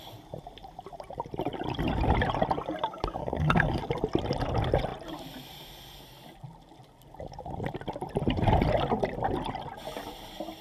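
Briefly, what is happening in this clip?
Scuba diver breathing underwater through a regulator: a short hissing inhale.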